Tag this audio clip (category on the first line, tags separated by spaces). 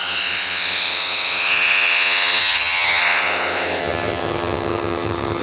Sound effects > Objects / House appliances
banging impact violin